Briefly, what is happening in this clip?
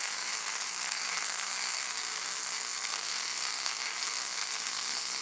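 MIG brazing arc from an EWM Picomig 225 running 1 mm copper-silicon wire on galvanized steel sheet.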